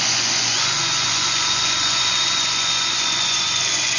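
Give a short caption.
Power drill running steadily with a 4.5 mm bronze-coloured twist bit boring through a thick metal support beam, probably galvanized.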